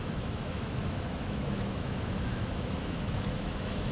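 Heavy rain falling steadily on a city street, a constant hiss, with a low rumble of traffic underneath.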